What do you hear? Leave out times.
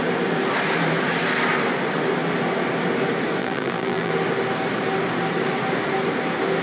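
Fortune VTurn 26 II CNC turning center running: a steady mechanical hum and hiss with a few faint steady tones.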